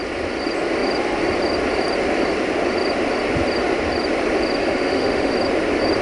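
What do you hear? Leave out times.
A steady rushing of shallow river water, slowly growing a little louder.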